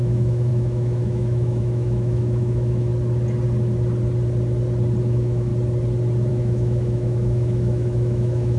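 Steady low mechanical hum at a constant pitch, unchanging throughout.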